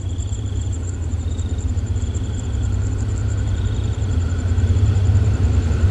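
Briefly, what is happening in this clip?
Diesel locomotive approaching a station platform: a low engine and track rumble that grows steadily louder. Insects trill faintly and steadily in the background.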